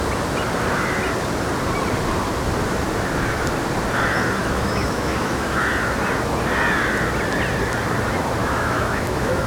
Lithuania, Utena, from the pontoon bridge
standing on the pontoon bridge